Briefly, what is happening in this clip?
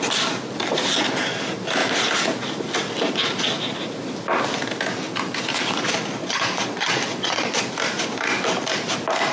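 Scissors cutting through a paper sheet: runs of many short snips, with a couple of brief pauses while the paper is turned.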